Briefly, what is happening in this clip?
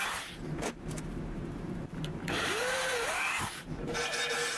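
Electric drill boring into a steel plate in several short runs, starting, speeding up and stopping each time.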